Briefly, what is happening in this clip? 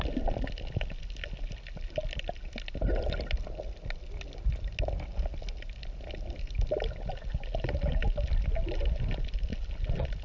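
Seawater heard from underwater: a muffled, steady wash of moving water with gurgling, broken by scattered sharp clicks and knocks.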